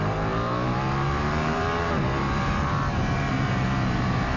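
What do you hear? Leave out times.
Ducati 959 Panigale's 955 cc V-twin engine through its stock exhaust, rising in pitch as the bike accelerates away.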